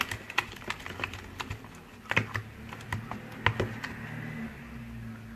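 Rubber spatula stirring thickening homemade slime in a plastic tub: irregular light clicks and taps as the spatula knocks and scrapes against the tub, a few a second. The mixture is being worked until the laundry detergent is absorbed.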